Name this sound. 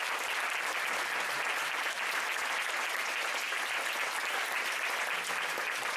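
applause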